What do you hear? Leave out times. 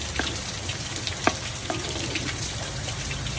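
Sliced onions and fresh tomatoes frying in hot oil with tomato paste in a metal pot over a wood fire: a steady sizzle, with scattered sharp clicks as the pot is stirred.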